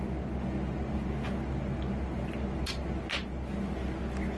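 Steady low room hum, like a fan or air conditioner running, with a few short sharp clicks, two louder ones close together about three seconds in.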